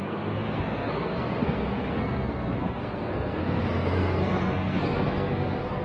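City road traffic: the steady noise of passing vehicles, swelling as one passes about four seconds in, with a faint rising whine.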